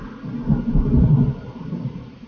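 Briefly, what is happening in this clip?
Gusty wind buffeting the microphone.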